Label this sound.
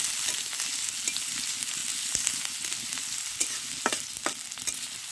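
frying onions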